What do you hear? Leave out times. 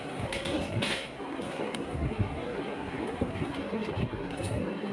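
A steady, loud rushing noise runs under a plastic yogurt pouch rustling as it is cut open with scissors and squeezed into a plastic bowl.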